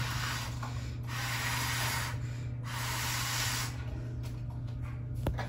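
A person blowing through a drinking straw to inflate a balloon on a toy car: three airy blows of about a second each with short pauses to breathe in between. A light click near the end.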